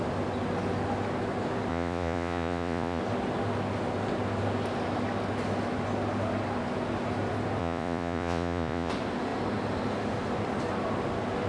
Balcony, Room, Holiday Inn Imperiale, Via Paolo e Francesca, Rimini RN, Italy - Morning sounds of Via Pabolo e Francesca
Helicopter buzzing the beach, lots of mopeds and people sounds.